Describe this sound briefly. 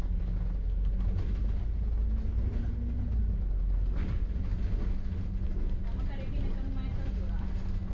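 Double-decker bus engine and road noise heard from inside the bus, a steady low rumble as it drives along.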